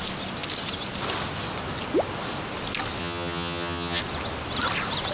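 Riverbank outdoor ambience: a steady faint hiss with a few scattered small clicks and a short rising chirp about two seconds in.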